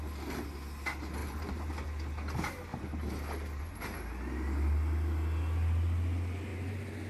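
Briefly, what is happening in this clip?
Heil automated side-loader garbage truck running as its hydraulic arm tips a wheeled cart into the hopper and lowers it back to the curb, with scattered knocks and clanks from the cart and arm over a steady engine drone.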